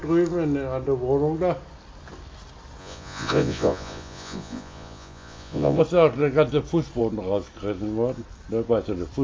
ein mieter berichtet über die folgen der sanierung der häuser sanitasstrasse / mannesallee durch die saga gwg
Hamburg, Germany